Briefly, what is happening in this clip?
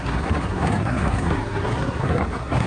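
Wind buffeting the microphone over the steady rumble of a passenger train running at high speed, heard from an open coach window.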